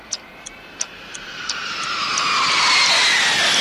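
A clock ticking, about three ticks a second, under a jet aircraft's engine whine. The whine swells steadily louder and its pitch falls as the plane passes.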